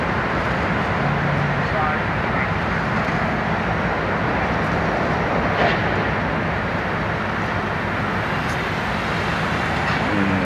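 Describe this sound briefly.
Busy city street: a steady wash of traffic noise with low engine rumble and indistinct voices of passers-by.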